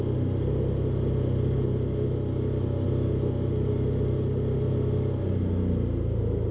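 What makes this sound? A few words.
UTV engine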